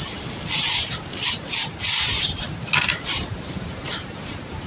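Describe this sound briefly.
Soft rustling of cut fabric pieces being handled and laid on paper.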